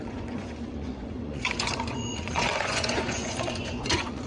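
Milk being poured over ice in a plastic cup, with the ice crackling and clinking; the sharp clicks come thickest from about a second in, over a low steady hum.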